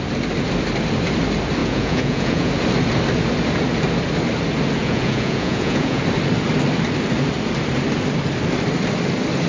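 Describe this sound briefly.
Heavy thunderstorm downpour: rain pouring steadily.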